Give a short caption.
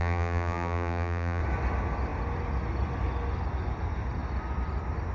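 Departing VIA Rail passenger train receding down the line: a steady rumble that fades slowly, with a faint thin squeal from the wheels now and then.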